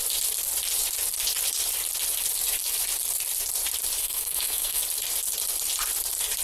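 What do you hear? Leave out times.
Gentle steady rain: a dense, even hiss of falling drops, sprinkled with many small individual drop ticks, with no thunder.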